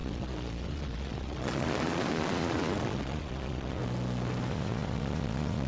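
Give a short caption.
Light aircraft's engine and propeller running, heard through the open jump door with heavy rushing wind on the microphone.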